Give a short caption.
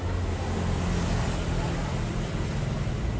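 Homemade tamarind-wood slingshot being shot.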